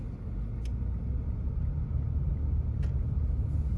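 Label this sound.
car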